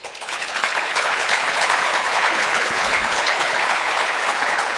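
Audience applauding, the clapping building up over the first second and then holding steady.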